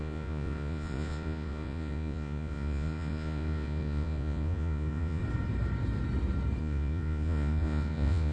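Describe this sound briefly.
A train rolling past at close range, a steady heavy rumble of wheels on rail.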